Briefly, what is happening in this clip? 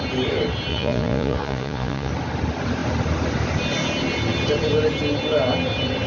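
Road traffic with vehicle horns sounding again and again.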